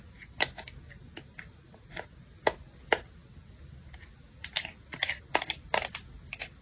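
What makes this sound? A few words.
phone housing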